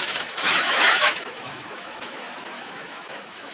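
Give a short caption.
Masking tape being pulled off a freshly primed sheet-metal body panel in short rasping rips.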